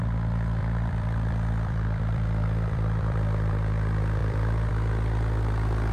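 New Holland 3630 tractor's diesel engine running steadily at an even speed, its note unchanging.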